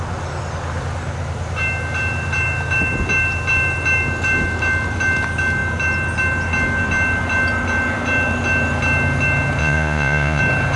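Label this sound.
train horn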